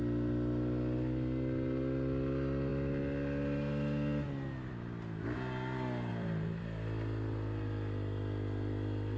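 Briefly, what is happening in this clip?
Honda CRF110F pit bike's small single-cylinder four-stroke engine, on its stock exhaust, being ridden. Its pitch climbs and drops back sharply several times as it is shifted through the gears.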